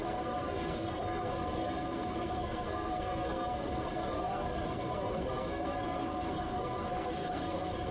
microphone under millstone in windmill milling wheat and rye flour.
Recording made for the project "Over de grens - de overkant" by BMB con. featuring Wineke van Muiswinkel.